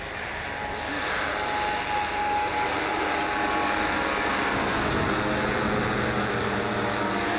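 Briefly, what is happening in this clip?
WWII four-engined piston bombers, a B-17 Flying Fortress among them, flying past in formation.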